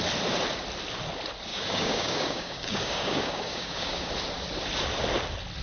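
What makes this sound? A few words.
lake waves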